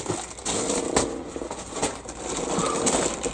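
Plastic bag crinkling and rustling in uneven crackles as a plastic model-kit sprue is handled.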